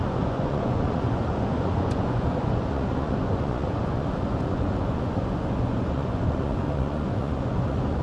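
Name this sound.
car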